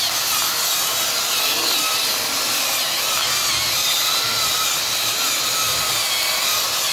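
Pepper mill grinding peppercorns in one steady, unbroken run, stopping shortly before the end; the tomato and chorizo sauce sizzles faintly underneath.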